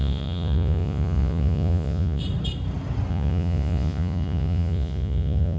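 Roadside traffic noise with a heavy, steady low rumble. A high steady tone fades out within the first second, and two brief high sounds come close together about two and a half seconds in.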